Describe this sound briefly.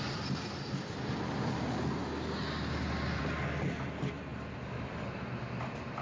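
Passenger train passing alongside at close range: coaches rumbling and wheels clattering on the rails.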